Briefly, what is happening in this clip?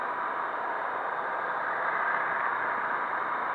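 Motorcycle riding at a low, steady pace: engine running with wind noise on the bike-mounted camera's microphone, steady throughout.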